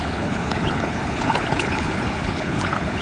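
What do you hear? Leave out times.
Shallow river water sloshing and lapping around a wading man's legs as he works, a steady rushing noise.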